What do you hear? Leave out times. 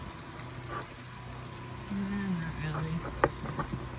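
Food frying in a skillet on a Coleman camp stove.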